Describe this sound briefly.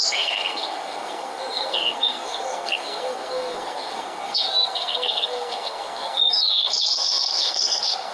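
Birds chirping in short runs of rapid high notes, again and again, over a faint steady hum.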